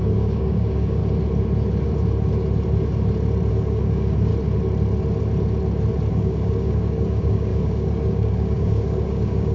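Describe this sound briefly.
Cummins ISL9 inline-six diesel of a 2010 NABI 40-SFW transit bus running at a constant engine speed: a low, even drone with no revving up or down.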